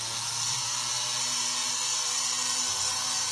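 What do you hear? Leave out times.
Foot-pedal-controlled pendant drill (flex-shaft motor) with a very fine bit, whirring up to speed, running steadily while drilling a tiny pilot hole in card.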